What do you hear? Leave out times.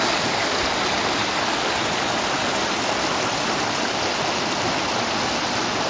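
Shallow rocky mountain stream running over stones in small riffles: a steady, unbroken rush of water.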